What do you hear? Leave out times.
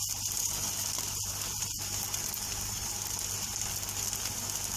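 Eggs, mushrooms and peppers sizzling steadily and quietly in a frying pan as the egg mixture cooks.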